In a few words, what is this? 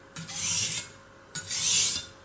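knife sharpening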